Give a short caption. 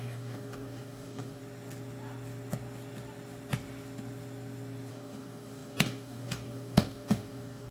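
Steady electrical mains hum, with scattered light knocks and taps and a couple of brief scrapes as plastic dough boards are handled.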